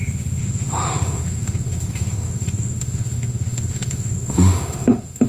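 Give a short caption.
Swamp-forest insects droning: a steady high-pitched whine over a low pulsing buzz, with a few short chirps.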